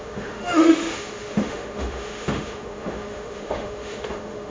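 A brief muffled vocal sound about a second in, then a handful of light, scattered knocks and clicks from things being handled on a kitchen counter.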